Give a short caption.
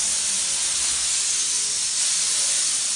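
Biemmedue steam sanitizer's hand lance blowing a continuous jet of hot steam, a steady high hiss.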